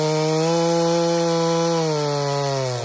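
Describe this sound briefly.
Stihl MS 382 two-stroke chainsaw cutting into a wooden stump at high revs, its pitch sagging as the chain loads up in the cut and rising again as it frees, several times over.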